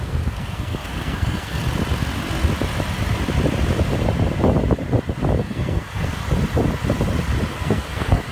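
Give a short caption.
Wind buffeting the microphone of a phone carried on a moving motorbike, a steady low rumble with frequent short gusts, over the motorbike's engine and the surrounding street traffic.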